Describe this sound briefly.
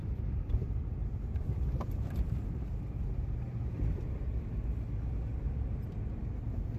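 Car cabin noise while driving on an unpaved dirt road: a loud, steady low rumble of tyres and engine.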